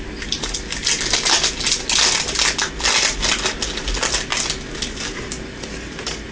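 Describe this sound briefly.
Foil Yu-Gi-Oh booster pack crinkling and tearing as it is ripped open by hand.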